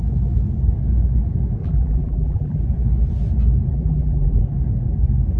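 Steady low rumble with a faint hiss above it, and a couple of faint brief sounds partway through.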